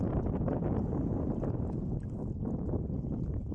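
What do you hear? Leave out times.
Wind buffeting the microphone: a steady, rough low rumble that rises and falls slightly.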